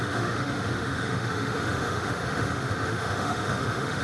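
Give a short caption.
Kawasaki Ninja 400's parallel-twin engine held at full throttle near top speed, its pitch slowly rising as the bike pulls toward about 196 km/h, mixed with steady wind rush.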